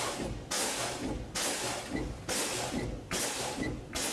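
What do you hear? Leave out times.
Truck air brakes being fanned.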